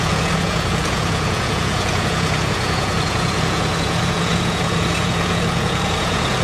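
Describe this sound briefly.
Diesel tractor engines, a Swaraj 855 FE among them, idling steadily side by side while the hitched tractors stand still, with indistinct crowd voices behind.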